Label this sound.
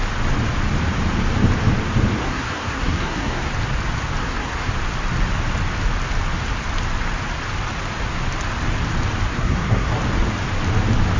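thunderstorm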